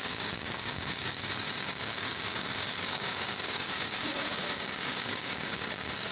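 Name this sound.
welding arc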